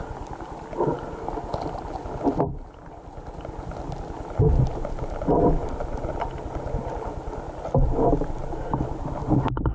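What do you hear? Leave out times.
Muffled low rumbling and sloshing of water, heard through a GoPro Hero 5's microphone while the camera is submerged in a container of water.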